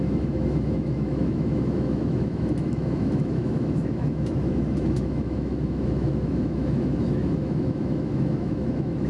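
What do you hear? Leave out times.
Steady, low rush of jet engines and airflow inside the cabin of an Airbus A320-family airliner climbing after takeoff.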